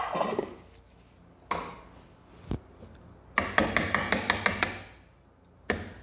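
Kitchen utensils knocking: an aluminium ring cake pan knocked a few times and set down on a stone counter, then a wire whisk clattering in a mixing bowl in a quick run of about ten clicks and tapped against the rim near the end.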